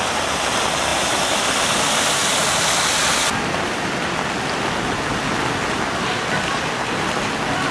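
Steady rushing hiss of heavy rain and running floodwater in a flooded street, becoming less hissy about three and a half seconds in.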